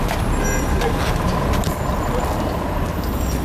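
City street ambience: a steady low traffic rumble with a few scattered sharp knocks.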